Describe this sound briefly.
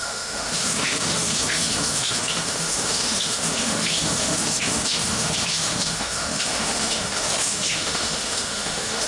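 Shower spray running steadily and splashing over a person standing under it, hissing.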